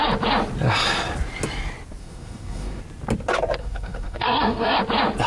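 Handling sounds inside a car: a few sharp clicks and knocks and a short, rapid run of ticking as the ignition is tried, with no engine catching. Soft rustling and low voices come in and out.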